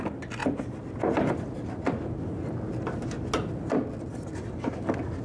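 A plastic headlight bracket being fitted to a headlight assembly: scattered light clicks and knocks of plastic on plastic, the sharpest about a second in and again about three and a half seconds in.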